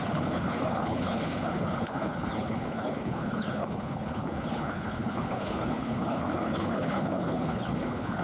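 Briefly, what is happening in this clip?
Ashok Leyland tipper truck's diesel engine running steadily as the loaded truck moves slowly over a wet, potholed road.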